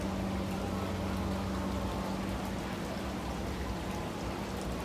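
Garden water fountain trickling and splashing steadily, with a low steady hum underneath.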